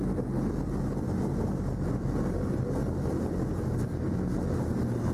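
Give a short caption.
Leopard 2 tank's V12 diesel engine and running gear, heard from aboard the moving tank as a loud, steady low drone.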